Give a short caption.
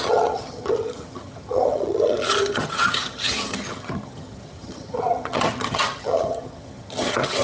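Fresh red peppers being cut and pulled apart by hand on a plastic cutting board: scattered crisp snaps, tearing and light knocks on the board.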